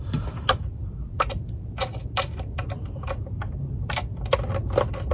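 Light, irregular clicks and taps from handling the hard plastic case of a hard-drive docking station and fitting a small precision screwdriver into its screws.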